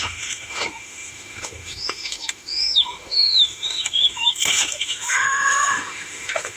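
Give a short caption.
Cauliflower leaves torn, snapped and rustled by hand, as sharp cracks and crackles.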